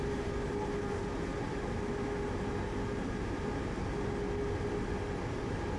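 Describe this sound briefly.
A train running on the rails, heard from its driver's cab.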